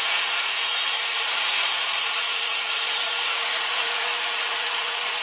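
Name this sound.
cut-out tool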